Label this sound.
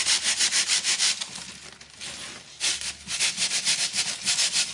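saw blade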